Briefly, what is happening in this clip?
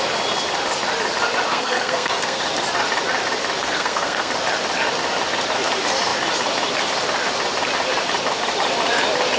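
Portable fire pump engine running steadily under a continuous noisy hiss.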